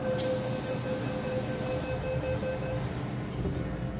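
MTR M-Train at the platform: a rapid pulsing warning tone, typical of the door-closing chime, sounds for about three seconds, with a burst of hiss over it for about a second and a half. Near the end a low rumble comes up as the train starts to pull away.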